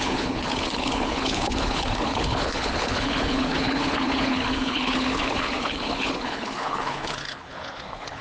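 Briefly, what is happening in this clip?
Mountain bike rolling across a gravel parking lot: steady tyre and wind noise with a few brief high squeals.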